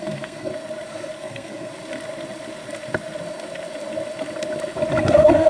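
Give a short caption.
Scuba diver breathing through a regulator underwater.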